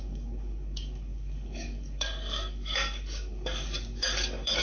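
A metal spoon scraping the inside of a stainless steel saucepan and clinking against it as thick berry compote is scraped out into a bowl. Quiet for the first two seconds, then a few scrapes and several sharp clinks in the second half.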